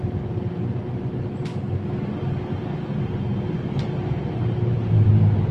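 Steady low background rumble with a constant hum, rising a little about five seconds in, and a few faint sharp clicks about one and a half seconds in, four seconds in and at the end.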